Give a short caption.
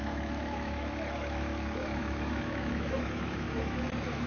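A steady engine hum, like a motor running at idle, with indistinct voices in the background.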